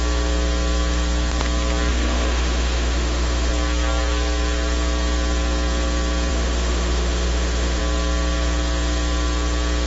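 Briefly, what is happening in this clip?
Steady electrical mains hum with a dense stack of overtones, unchanging throughout, picked up in the chamber's sound feed while the microphones are open and nobody speaks.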